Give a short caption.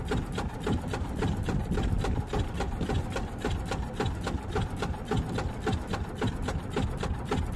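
Small fishing boat's engine running steadily with a rapid, even chugging beat.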